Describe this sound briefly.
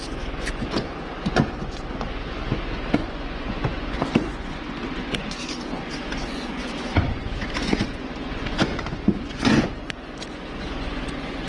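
Scattered knocks, scrapes and rustles as a cardboard winch box is handled on a wooden bench and its plastic packing straps are pulled off, over a steady low hum.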